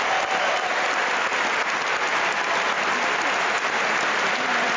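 Audience applauding: dense, even clapping at a steady level, with a few faint voices in the crowd.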